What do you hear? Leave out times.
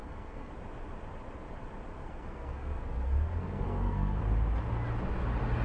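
Car driving in city traffic.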